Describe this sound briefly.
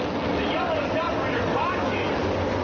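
Race car engines running at slow pace during a caution, a steady low hum, with unintelligible chatter from nearby spectators over it.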